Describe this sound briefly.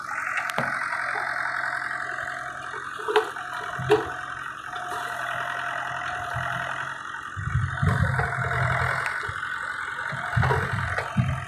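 Tractor diesel engine running a Bull tractor-mounted backhoe as its hydraulic arm digs and pushes into brush.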